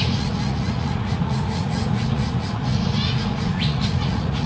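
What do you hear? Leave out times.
Zebra finches giving a few short, high calls now and then over a steady low hum.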